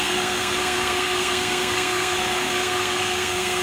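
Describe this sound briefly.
1980 Candy Primato washing machine with its stainless steel FORMULA INOX drum in an intermediate spin at 500 rpm. It makes a steady whine at one pitch over an even rushing noise, with no change in speed.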